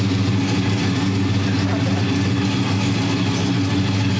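Chevrolet Silverado's 5.3-litre V8, with a mid-size camshaft and Stainless Works headers and exhaust, idling steadily with no revving.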